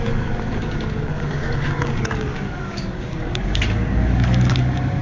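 Mercedes-Benz Citaro city bus engine idling while the bus stands at a stop: a steady low hum that swells slightly about three and a half seconds in, with a few sharp clicks in the middle.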